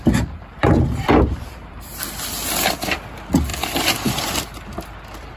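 Loose plywood floor boards over attic joists knocked several times, then scraped across the wood with a couple of softer thumps.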